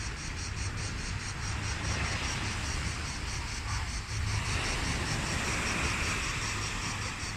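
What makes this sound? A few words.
sea waves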